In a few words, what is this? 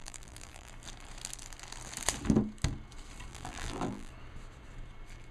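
plastic bag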